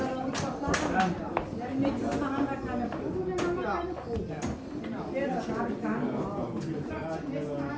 Essen-Karnap, Deutschland - Bürgerhaus
Bürgerhaus, Karnaper Str. 126, 45329 Essen